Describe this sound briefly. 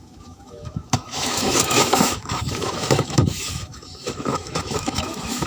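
Hands handling a large cardboard box: irregular scraping, rustling and light knocks as packing tape is picked at.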